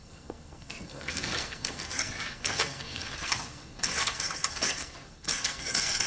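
Metal rattling and clinking in several irregular bursts, the loudest near the end.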